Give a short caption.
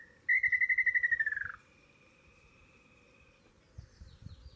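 A tinamou (inhambu) singing.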